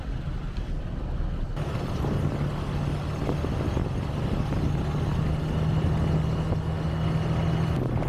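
Small motorcycle engine running steadily while riding, with road and wind noise on the chest-mounted camera's microphone; the engine note falls a little in pitch near the end.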